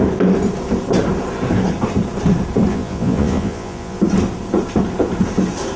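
Scattered knocks and thumps, about a dozen at uneven intervals and loudest near the start, as props and furniture are shifted about on a stage during a scene change.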